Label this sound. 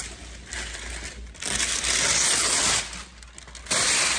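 masking paper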